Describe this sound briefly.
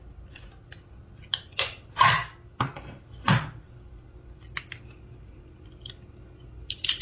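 Small plastic makeup items and clear slime being handled, making sparse sharp clicks and taps.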